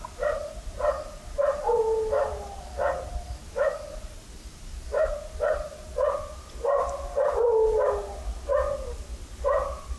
Soundscapes > Nature
dogs barking at night
one, then two, then several dogs are barking faraway by night.